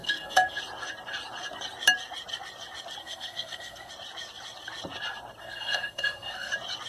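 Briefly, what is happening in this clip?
Metal spoon stirring a thin, milky slime mixture of glue, water and baking soda in a bowl, clinking and scraping against the sides at irregular intervals.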